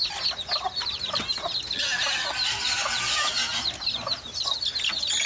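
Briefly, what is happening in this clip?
Chickens clucking.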